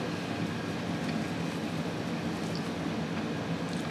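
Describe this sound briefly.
Steady room noise while someone eats.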